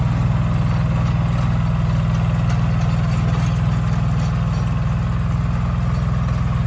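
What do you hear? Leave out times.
Agrale 4118 compact tractor's diesel engine running steadily under load while it drives a rear rotary tiller churning through the soil.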